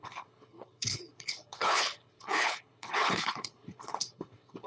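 Trading-card pack wrappers and packaging being handled and torn open: a series of short crinkling, crunching rustles, about half a dozen in a row.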